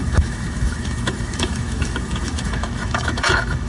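Scattered small metal clicks and clinks of hand tools on the alternator's fasteners as a screw is worked out, with a louder rattling cluster about three and a half seconds in.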